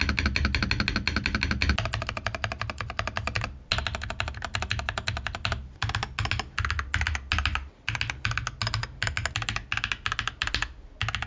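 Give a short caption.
Typing on a Nuphy Halo65 mechanical keyboard fitted with its stock Gateron Pro 2.0 Brown tactile switches and PBT keycaps.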